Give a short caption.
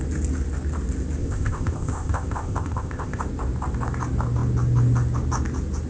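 Baby rabbit chewing lettuce and carrot, a fast, even run of faint clicks from its teeth, heard close to the microphone.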